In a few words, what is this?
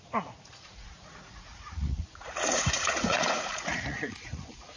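fish splashing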